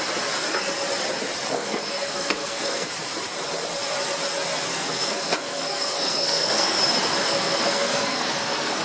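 Jet airliner noise on the apron from a parked Airbus A330: a steady rushing hiss with a thin, steady whine. A single click about halfway through.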